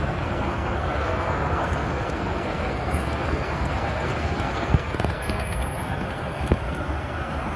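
Passenger cars of a 3-foot-gauge train rolling past, a steady noise of wheels running on the rails with two sharp clicks about four and a half and six and a half seconds in.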